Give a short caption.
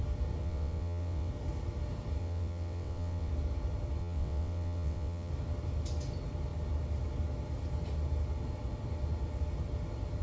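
Low, uneven rumble aboard a motor yacht under way in harbour.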